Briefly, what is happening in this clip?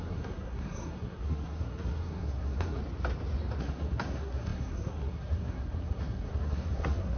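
Freight train cars rolling past: a steady low rumble of steel wheels on rail with frequent clicks and clunks as tank cars, covered hoppers and boxcars go by.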